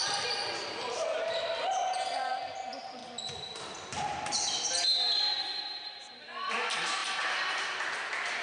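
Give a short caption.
Basketball dribbled and bouncing on a hardwood court in a large sports hall, in short repeated strikes, with voices in the hall throughout.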